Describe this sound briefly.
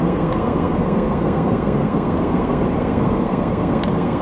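Steady whir of an extractor fan running behind the desoldering tray, with a few faint ticks.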